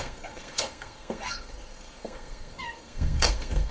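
An interior wooden door creaking on its hinges, with a few sharp knocks and short squeaks, then a louder low thud about three seconds in.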